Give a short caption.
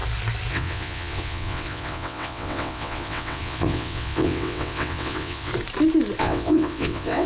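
Potato chips deep-frying in hot oil in a pan.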